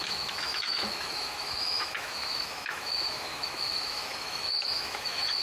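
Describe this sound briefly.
Wrench work on a Toyota 22RE's distributor hold-down bolt and the distributor being pulled.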